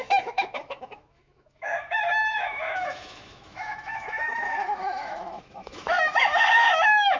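Gamecock roosters crowing: three long crows one after another, the last the loudest, after a few light clicks at the start.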